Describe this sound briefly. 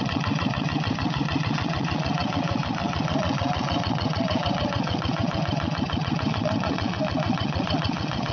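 Kubota G1000 hand tractor's diesel engine running steadily at a constant speed.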